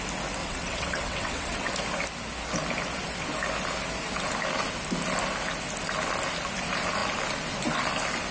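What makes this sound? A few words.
sink drain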